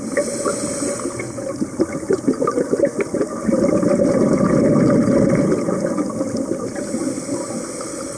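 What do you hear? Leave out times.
Scuba diver breathing through a regulator, recorded underwater: a short hiss on each inhale.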